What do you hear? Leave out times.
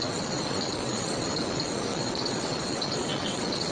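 Tropical forest insects trilling steadily at a high pitch over a constant rushing background.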